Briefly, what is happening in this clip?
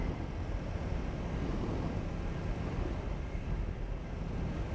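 Kawasaki Ninja 500's parallel-twin engine running at road speed under heavy wind and road rush on a helmet-mounted microphone.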